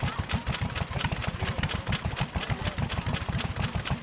Bodalla NSW, Australia - Bodalla NSW, machine sounds at fair
Vintage portable steam and petrol engines on display at school fair.
- pumps shift water around tanks, flywheels spin, belts slap and flail
- owners wander about the machines: starting, stopping & adjusting
- near chatter of crowd & phasing sounds from buskers in distance